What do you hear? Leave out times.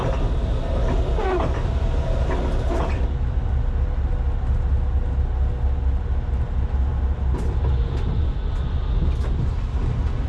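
Coupled pair of Pragoimex T3R.EV trams running, heard from the cab: a steady deep rumble of wheels on rail.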